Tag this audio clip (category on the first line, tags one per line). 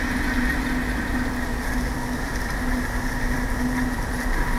Soundscapes > Nature
alice-holt-forest
phenological-recording
sound-installation
weather-data
nature
raspberry-pi
data-to-sound
artistic-intervention
field-recording
modified-soundscape